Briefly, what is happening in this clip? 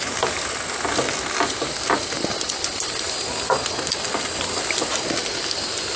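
Food sizzling faintly in a frying pan, with scattered sharp pops and crackles through it.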